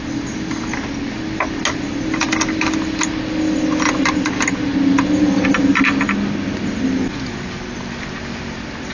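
Small metallic clicks and taps of a scroll chuck fitted with 4-inch jaws being tightened with its chuck key, a couple of sharp clicks about one and a half seconds in, then a quicker run of clicks, over a low hum that stops near the end.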